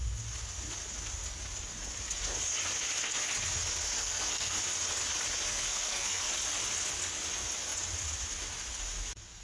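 Chopped tomatoes sizzling in a hot frying pan after olive oil is poured in, as they are stirred with a spatula; a dense hiss that gets louder a couple of seconds in and cuts off suddenly near the end.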